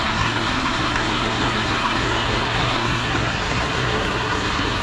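John Deere 5036 D tractor's three-cylinder diesel engine idling steadily.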